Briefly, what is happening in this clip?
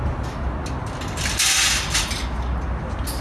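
Wire-mesh shelves rattling and clinking against the greenhouse kit's metal tube frame as they are handled and fitted, in several short bunches.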